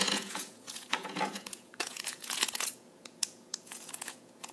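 Foil Pokémon booster pack wrappers crinkling and rustling as they are handled and snipped open across the top with scissors, in irregular bursts, loudest right at the start.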